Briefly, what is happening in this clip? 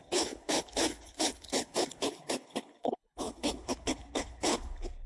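African pygmy hedgehog snuffling.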